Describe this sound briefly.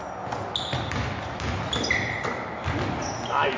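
Basketball game sounds in a gym: the ball bouncing on the hardwood floor, short high sneaker squeaks, and players' indistinct voices and calls, all echoing in the hall.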